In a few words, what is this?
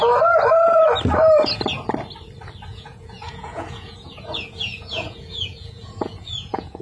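chickens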